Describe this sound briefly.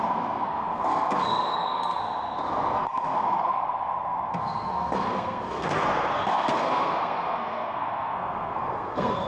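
A hollow rubber racquetball is struck by racquets and smacks off the walls and floor of an enclosed court. The sharp, irregular pops each ring with a hard echo. Short high squeaks of sneakers on the hardwood floor come in between the hits.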